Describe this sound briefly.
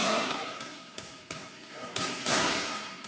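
Boxing gloves striking a Sting commercial-grade heavy bag.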